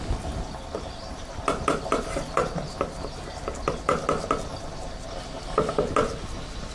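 Fingers patting a ball of vade dough flat on a wet cloth over a steel plate: quick runs of taps, about one and a half, three and a half and five and a half seconds in.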